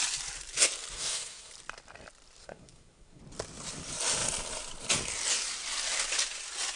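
Dry fallen leaves crunching and rustling in irregular swells, with a short lull about two and a half seconds in.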